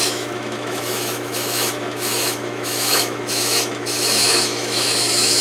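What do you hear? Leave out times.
Wood lathe running with a steady motor hum while a turning chisel cuts into a spinning hard maple blank, a scraping, rasping chip-cutting sound.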